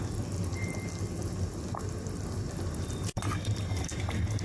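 Pot of pork-bone soup with pickled mustard greens simmering, a low steady rumble under small bubbling pops and ticks that come more often near the end. A single light tap about two seconds in.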